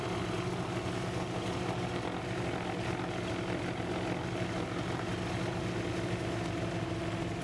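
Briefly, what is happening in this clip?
Douglas DC-3's radial engines and propellers running steadily at low taxiing power, heard from inside the cabin.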